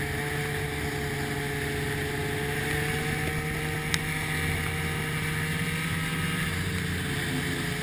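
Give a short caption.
Polaris Indy Widetrak snowmobile engine running steadily under way, its pitch wavering slightly with the throttle, with wind rushing over the microphone and a few faint clicks.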